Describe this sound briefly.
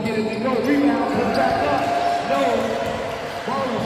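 Basketball bouncing on a hardwood gym floor during play, with a few brief high squeaks, likely from sneakers on the court, and voices of players and spectators echoing in a large hall.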